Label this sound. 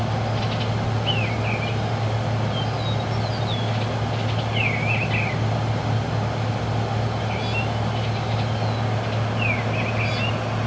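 songbirds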